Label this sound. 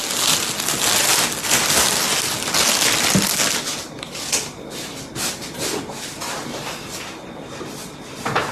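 plastic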